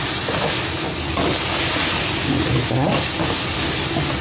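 Onion-tomato masala with spice powders sizzling in a non-stick kadai while a spatula stirs it. A sharp knock of the spatula against the pan comes about one and a half seconds in, and another near the end.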